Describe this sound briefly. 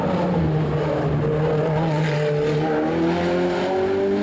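Ferrari 488 Challenge Evo race car's twin-turbo V8 at racing speed, revs repeatedly climbing and dropping through gear changes and braking for chicanes.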